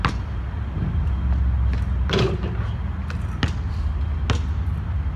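Basketball being dribbled on a hard outdoor court, with a sharp bounce a little more often than once a second.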